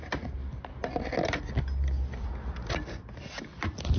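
Close handling noise while a power cord is plugged in: scattered clicks and knocks with some rubbing, and a louder low thump near the end.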